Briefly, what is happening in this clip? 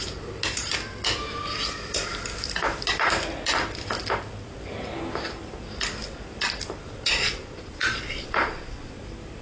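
A utensil tapping and scraping irregularly against a bowl while half a banana with honey is mashed into a paste.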